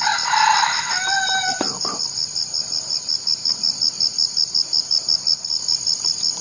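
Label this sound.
junglefowl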